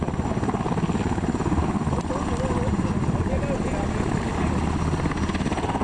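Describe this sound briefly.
UH-60 Black Hawk helicopter flying low past, its rotor and turbine engines making a loud, steady noise.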